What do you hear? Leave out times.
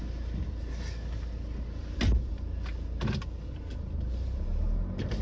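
Pickup truck engine idling with a steady low rumble.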